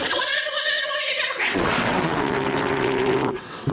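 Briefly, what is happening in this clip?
A man's voice doing a mouth-made impression of a truck.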